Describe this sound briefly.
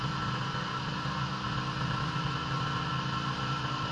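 Pressure washer's engine running steadily.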